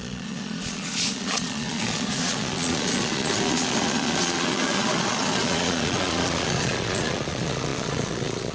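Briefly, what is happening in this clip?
A motor vehicle passing close by, with a low engine hum.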